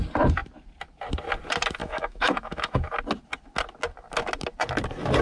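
Irregular light clicks, taps and rattles of plastic parts being handled as a wireless charging pad and its cable are fitted into a car's center console.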